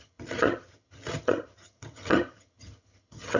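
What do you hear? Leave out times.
Kitchen knife chopping an onion on a plastic cutting board.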